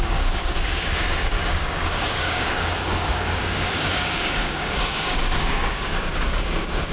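Aircraft engine noise: a steady rush over a low rumble, swelling slightly midway.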